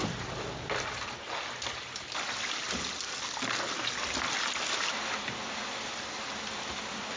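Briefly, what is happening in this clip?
Round donut dough balls deep-frying in a large pot of hot oil.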